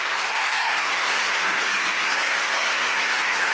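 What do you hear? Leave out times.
Audience applause, dense and steady.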